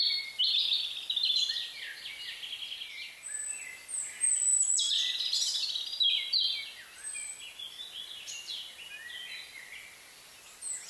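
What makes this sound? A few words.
songbird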